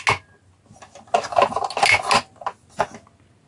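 Hard plastic clicks and clacks from the parts of a DC Super Powers Batmobile toy being handled and snapped into place: a sharp snap at the start, a cluster of rattling clicks around the middle, then a few light ticks.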